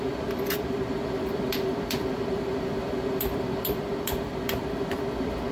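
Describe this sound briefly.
Irregular sharp stone-on-stone clicks and taps from knapping a stone, some single and some in quick runs, over a steady hum.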